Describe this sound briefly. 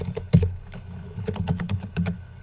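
Computer keyboard typing.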